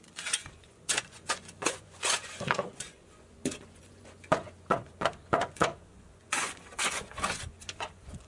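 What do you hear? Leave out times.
Hammer driving nails into pallet boards.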